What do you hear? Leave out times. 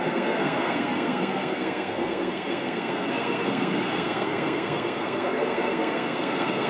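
Electric train at a station.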